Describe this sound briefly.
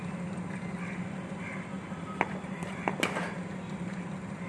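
Cricket ball knocks in a net session: sharp cracks of the ball off a bat and off the concrete pitch, over the steady low hum of a bowling machine.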